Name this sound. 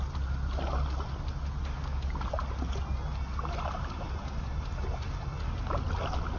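kayak paddle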